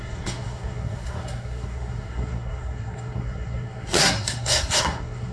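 Hand work at a wooden workbench: one sharp knock about three and a half seconds in, as a tool or piece of wood is set down on the board, followed by three lighter clicks, over a steady low hum.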